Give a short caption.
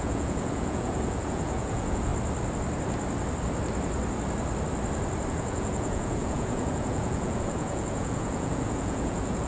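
Steady outdoor ambience under a thunderstorm: a constant low rumble of wind and distant city noise, with a thin, high, unbroken whine over it. No thunderclap is heard.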